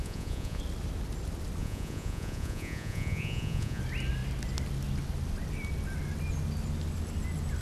Frickenhausen, Deutschland - Ants make a rustling noise.
Ants. A great many of ants make them hearable.
Sony PCM-D50; Rec. Level 5; 120°
Landkreis Esslingen, Baden-Württemberg, Deutschland, 30 March 2021